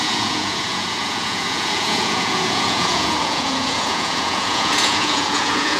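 Tracked crawler carrier driving over a dirt field track: its engine running steadily under the clatter of its tracks, with a brief click about four and a half seconds in.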